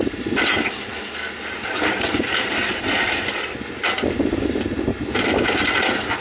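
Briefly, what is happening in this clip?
Volvo hydraulic excavator digging rocky soil: the machine works in uneven surges, with clattering and rattling from the bucket and stones.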